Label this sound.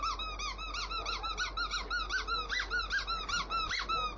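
squeaky toy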